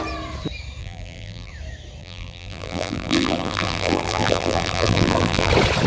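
Shallow muddy water sloshing quietly at first, then a sharp splash a little over two and a half seconds in and repeated splashing as a child runs and wades through the water.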